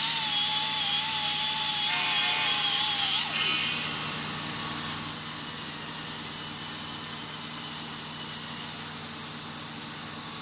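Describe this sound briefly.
TIG welding: the welding arc and machine running with a steady hum.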